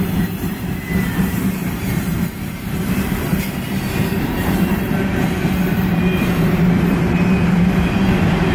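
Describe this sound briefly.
Freight cars of a passing manifest train (tank cars, hoppers and autoracks) rolling by at speed: steel wheels rumbling steadily on the rails.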